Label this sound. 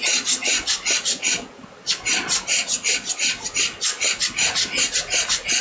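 air blower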